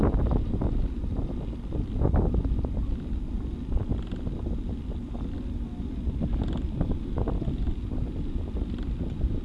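Wind buffeting the microphone of a bicycle-mounted camera while riding, with a steady low rumble from the road and frequent short knocks and rattles from bumps.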